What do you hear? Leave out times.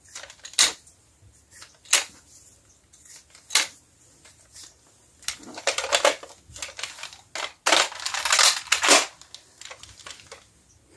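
Plastic Nerf Disruptor blasters being loaded and handled: a string of separate clicks and clacks from foam darts going into the revolving cylinders and the mechanisms being worked.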